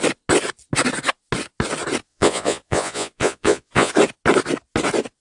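Chalk scratching across a blackboard as letters are written: a run of short scratchy strokes, about two a second, with clean gaps between them.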